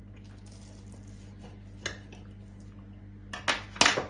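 Cutlery clinking and scraping on a plate, with a few sharp clinks in the second half, the loudest near the end, over a steady low hum.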